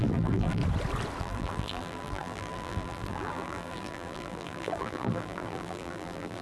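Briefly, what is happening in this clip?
Canoe on open water.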